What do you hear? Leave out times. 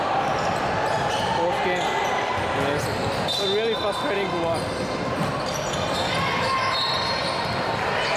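Basketball game sound in a large, echoing gym: a ball dribbling on a hardwood court, players' sneakers squeaking now and then, and players' and onlookers' voices calling out.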